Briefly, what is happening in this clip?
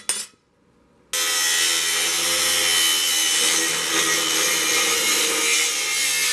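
Makita angle grinder grinding into steel square tubing in three long passes with short breaks.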